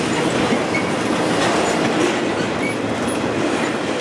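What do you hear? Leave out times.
Intermodal freight train, double-stack container and trailer cars, rolling past close by: a steady rumble and rattle of steel wheels over the rail joints.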